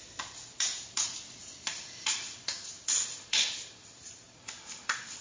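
Hands patting and pressing a portion of raw seasoned ground beef into a burger patty: an irregular run of about a dozen soft, wet slaps, the loudest in the middle.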